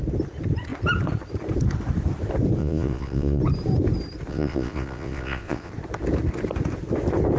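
A steer's hooves and a cattle dog's feet thudding and scuffling irregularly on dry, dusty dirt as the dog works the steer at close quarters. A few short high bird chirps come in about halfway through.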